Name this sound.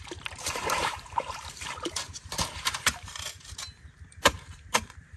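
water splashing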